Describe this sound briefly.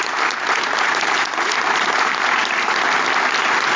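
Crowd applauding: many hands clapping steadily, with no break.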